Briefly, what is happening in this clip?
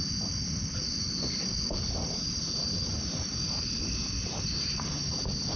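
Steady evening chorus of crickets, an unbroken high trill, over a low rumble. A handful of short, sharp thumps stand out, the soccer ball being kicked.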